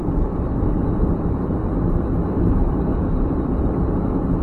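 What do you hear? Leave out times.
Road noise of a moving car heard from inside the cabin.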